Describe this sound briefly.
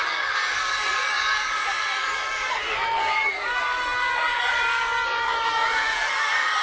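A large group of schoolchildren shouting and cheering together, many high voices at once and loud throughout.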